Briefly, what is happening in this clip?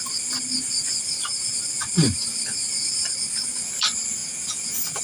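Steady, high-pitched chirring of crickets.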